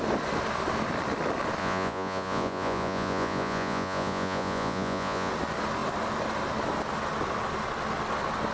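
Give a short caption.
Light aircraft's propeller engine, geared through a mechanical reduction gearbox, running steadily as heard inside the cockpit, with wind and rolling noise on the runway.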